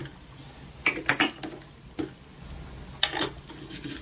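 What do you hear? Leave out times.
Large plastic building blocks and marble-run pieces being pressed onto a plastic baseplate and onto each other, giving irregular sharp clicks and knocks.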